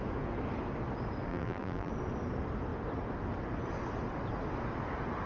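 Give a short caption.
Downtown street ambience: a steady hum of road traffic.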